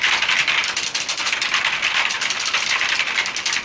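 Fast, continuous clatter of typing, many clicks a second, tapering off near the end.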